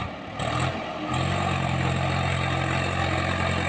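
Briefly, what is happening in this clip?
Swaraj 744 XT tractor's three-cylinder diesel engine running steadily under load while hauling a fully loaded double-deck trolley, growing louder as it approaches.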